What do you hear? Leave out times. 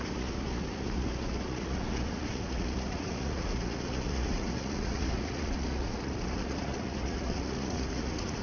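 Steady, even rushing noise aboard a whale-watching boat at sea, with a faint low hum beneath: the boat's engine mixed with wind and water.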